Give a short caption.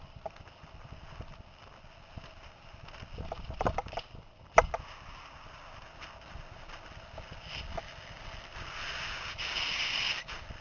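Mountain bike rolling fast over a dirt forest trail.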